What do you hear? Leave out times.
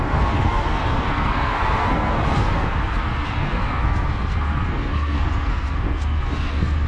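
Steady wind rumble on the microphone with road noise, from a camera carried on a moving bicycle.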